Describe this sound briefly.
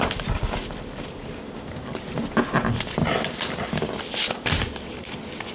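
Paper rustling and crackling in short, scattered bursts as a paper airplane is folded and unfolded by hand.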